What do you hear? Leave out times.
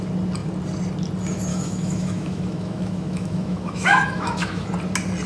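Pet dogs barking and yipping a few times.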